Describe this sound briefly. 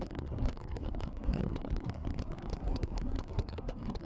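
Steady road and engine noise inside a car's cabin, driving at highway speed.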